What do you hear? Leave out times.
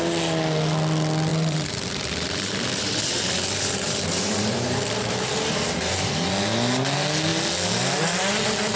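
The engines of several small compact demolition-derby cars rev up and down over each other as the cars push and ram.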